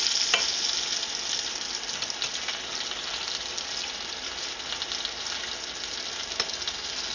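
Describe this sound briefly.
Scallops sizzling in foaming butter in a stainless steel skillet. The sizzle slowly fades.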